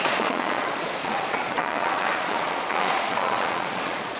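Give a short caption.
Irregular knocks and thumps in a large echoing gym hall, from aikido partners stepping and moving on foam floor mats.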